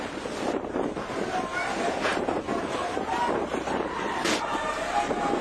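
Storm wind buffeting the phone microphone, with rain and people's raised voices through it. Two brief hissing bursts come about two and four and a half seconds in.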